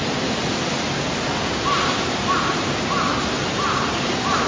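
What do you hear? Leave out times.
Steady background hiss.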